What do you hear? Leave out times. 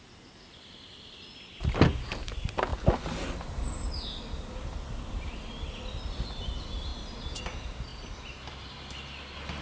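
Small birds chirping now and then over quiet outdoor background noise.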